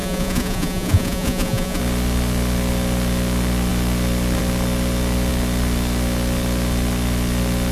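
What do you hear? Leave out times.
Loud, steady electrical mains hum: a buzz of many evenly spaced low tones over a light hiss, unchanging throughout.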